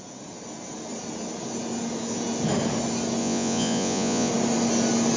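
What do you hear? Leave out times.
Heavy lathe turning a large steel roll with a single-point tool cutting metal: a steady machine hum under a rough cutting hiss.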